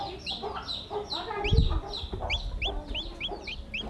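Newly hatched chicks peeping steadily in short, high, rising chirps, about three to four a second, over lower clucking from hens. A low thump comes a little under two seconds in.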